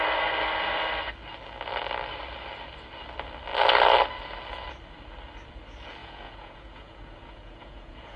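Unitra Eltra Donald MOT-763 pocket radio on the medium-wave band, giving only static hiss and interference with no station. The hiss is loud at first and drops after about a second and a half. A short loud burst of noise comes about three and a half seconds in, then fainter hiss.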